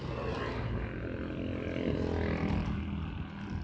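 Wind rushing over the microphone of a moving bicycle, with the steady engine drone of a motor vehicle going by.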